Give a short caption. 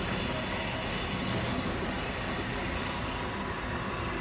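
Site table saw cutting wood: a loud, steady blade-through-timber noise with a strong high hiss.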